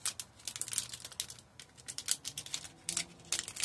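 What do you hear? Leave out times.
Clear plastic decal sheet crinkling and crackling as fingers flex it and work a small sticker loose, an irregular run of sharp crackles.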